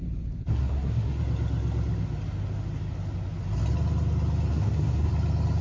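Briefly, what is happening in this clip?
Pickup truck engine working under load off-road, its revs rising and falling in steps.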